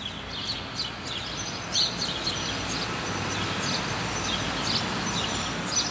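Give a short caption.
Small birds chirping in short, repeated calls over steady outdoor background noise.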